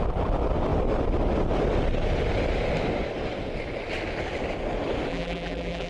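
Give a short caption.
Wind buffeting a camera microphone on a fast Skki ride down a groomed slope, with the hiss of skis sliding over packed snow underneath.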